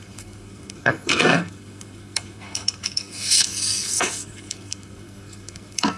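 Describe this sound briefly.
Small plastic and metal parts of an RC helicopter's rotor head being handled and fitted onto the main shaft: irregular sharp clicks and taps.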